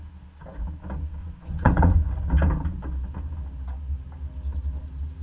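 Floodwater rushing and lapping close to the microphone as a steady low rumble, with a cluster of louder splashes and knocks about one and a half to two and a half seconds in.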